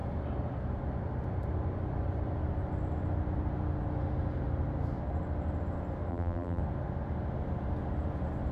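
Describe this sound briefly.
Mitsubishi Fuso LKG-MP37FKF city bus running, its diesel engine and drivetrain heard steadily.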